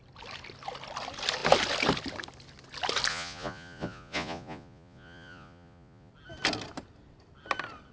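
A small hooked fish splashing at the surface as it is reeled in and swung out of the water. The splashing is loudest about one and a half seconds in, followed by a few short, sharp splashes and knocks.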